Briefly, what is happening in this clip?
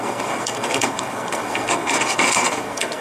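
Small irregular clicks and light scraping from pliers and a small screw and nut being worked into a plastic rotor blade grip on a toy helicopter's main blade.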